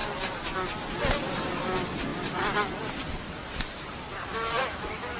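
Flies and other insects buzzing steadily, with a few louder buzzes coming and going.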